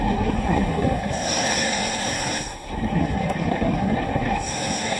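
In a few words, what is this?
scuba regulator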